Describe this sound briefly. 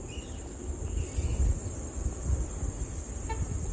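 A chorus of insects giving a steady, high-pitched drone, over a low, gusty rumble of wind on the microphone.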